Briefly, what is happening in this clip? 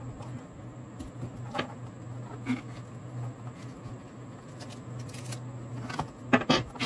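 Hands handling corrugated cardboard and packing tape: scattered light taps, clicks and rustles.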